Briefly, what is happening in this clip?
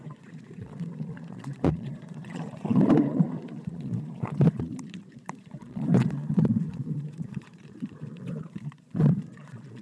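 Muffled underwater noise picked up by the camera's microphone.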